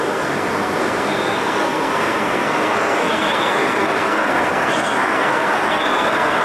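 Distant electric passenger train approaching on the line, a steady rushing rumble that grows slowly louder.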